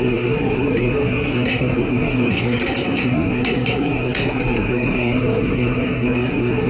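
Light metallic clicks and clinks, about a dozen in quick succession in the first half, from hand-assembling the metal top frame of a wheeled canvas laundry hamper, over a steady low hum.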